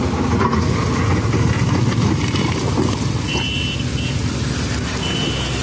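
Komatsu PC130 excavator's diesel engine running steadily while the machine works a gravel pile. Two short high-pitched tones sound over it in the second half.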